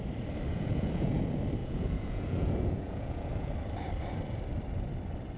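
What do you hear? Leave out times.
Motorcycle engine running under way, with heavy wind noise on the microphone.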